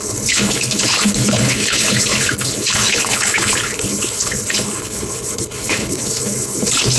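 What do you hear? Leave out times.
Tap water running into a stainless steel bowl of kailan leaves, with irregular splashing as the leaves are rinsed.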